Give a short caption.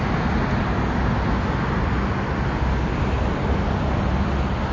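Steady city road-traffic noise: distant car engines and tyres blending into an even rumble, with a steady low hum underneath.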